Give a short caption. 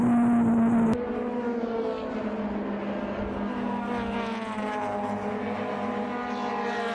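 Engine of a race-prepared Toyota AE86, heard from inside the cabin during a lap of a circuit. It holds high revs, and the pitch drops and climbs again several times through gear changes and braking.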